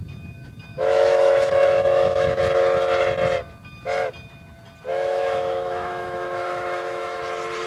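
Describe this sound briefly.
Steam whistle of Cumbres & Toltec K-36 locomotive 484 blowing for a road crossing.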